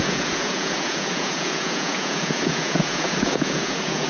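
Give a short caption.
Steady rush of flowing water.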